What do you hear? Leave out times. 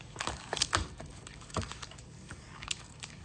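Chef's knife on a wooden cutting board: slicing raw bacon.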